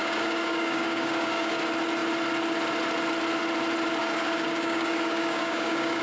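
1956 Herbert No. 4 capstan lathe running steadily, a constant hum at one pitch from its motor and drive, while a Coventry die head feeds along the spinning bar to cut a thread.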